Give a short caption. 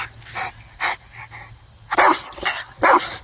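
Rottweiler barking while playing: softer barks build up.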